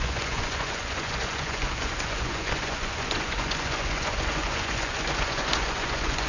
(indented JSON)
{
  "title": "Letschin, Bahnhof - train shelter, rain",
  "date": "2015-08-30 17:00:00",
  "description": "Letschin, Bahnhof, station, waiting for the train, listening to the rain\n(Sony PCM D50, DPA4060)",
  "latitude": "52.63",
  "longitude": "14.35",
  "altitude": "7",
  "timezone": "Europe/Berlin"
}